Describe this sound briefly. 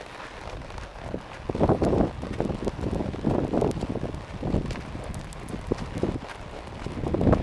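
Wind buffeting the microphone in uneven gusts over the footfalls of a quarter horse walking on a dry dirt trail, with a string of light clicks from the hooves.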